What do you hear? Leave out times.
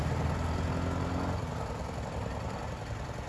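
Motorcycle pulling away.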